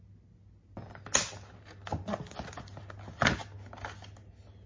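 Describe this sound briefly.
Thin plastic food packaging being handled and opened by hand.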